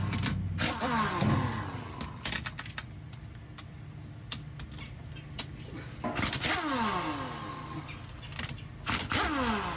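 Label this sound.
impact wrench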